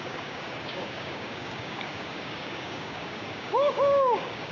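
Steady rush of a shallow, rocky river. Near the end, two short rising-and-falling hooting calls sound over the water, louder than the river.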